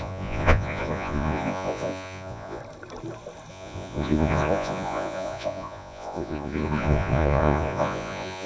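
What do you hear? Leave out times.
Scuba diver breathing underwater through a regulator.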